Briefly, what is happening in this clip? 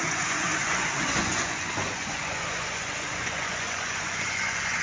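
Farm tractor with a loaded trailer driving past on a wet road: a steady low engine hum with tyres hissing through standing water, swelling as it nears and fading as it goes.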